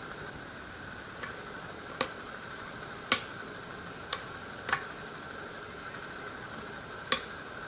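Sharp, irregular metal clicks from a pick and tension wrench working the pins of a euro profile cylinder lock, about eight in all, as pins set and the plug turns into a deep false set.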